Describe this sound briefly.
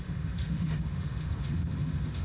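Steady low rumble of a passenger train running, heard from inside the passenger car.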